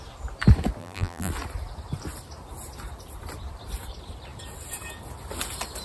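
Footsteps and a few short knocks as someone walks up across the allotment, irregular, with the loudest knock about half a second in.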